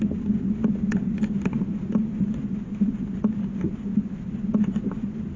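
Trail camera's steady low hum at night, with irregular soft ticks and clicks, about two a second, as something small moves about.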